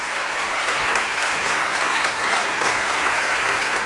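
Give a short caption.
Audience applauding.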